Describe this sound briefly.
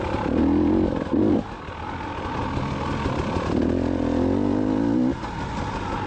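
2019 KTM 300 XC-W's two-stroke single-cylinder engine running under riding load.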